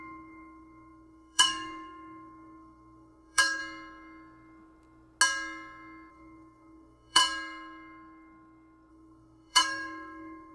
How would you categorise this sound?
Sound effects > Objects / House appliances